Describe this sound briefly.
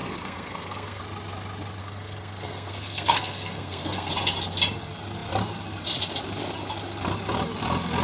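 JCB backhoe loader's diesel engine running under working load, rising in two long loud spells and dropping back toward idle in between.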